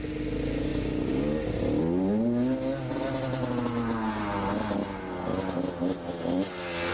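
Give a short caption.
Honda CR85R dirt bike's 85cc two-stroke single-cylinder engine revving and shifting as the bike is ridden around, its pitch climbing and dropping over and over.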